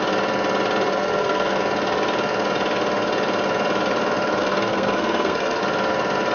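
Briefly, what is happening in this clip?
8mm film projector running steadily, its motor and film mechanism making an even mechanical whir.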